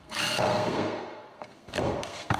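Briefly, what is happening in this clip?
Cordless drill driving screws into a plywood strip on a stair, in about a dozen short bursts of the motor that each start suddenly and wind down.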